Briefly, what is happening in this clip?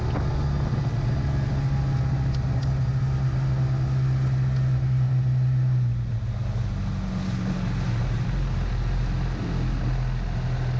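Outboard motor running steadily at speed, pushing a skiff, with water rushing past the hull.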